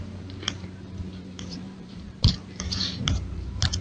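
A few faint, scattered clicks, the two loudest about two and a half seconds in and just before the end: fingertip taps on a smartphone touchscreen.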